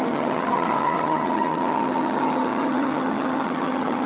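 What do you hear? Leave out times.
Running sound of an MTR Kwun Tong line M-Train (Modernisation Train) heard from inside the cab: a steady rumble of wheels and running gear.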